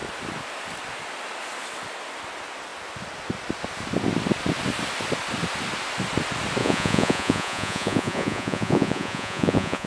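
Gusty wind blowing through bush, with many short, irregular rustles from about three and a half seconds in.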